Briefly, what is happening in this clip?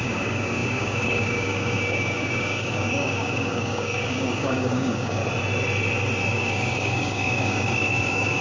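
Stainless-steel colloid mill running steadily while grinding soaked tiger nuts into milk, the slurry recirculating from the return pipe back into the hopper.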